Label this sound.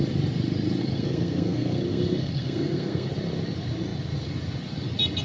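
motorcycle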